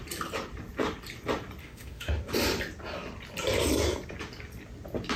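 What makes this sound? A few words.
slurping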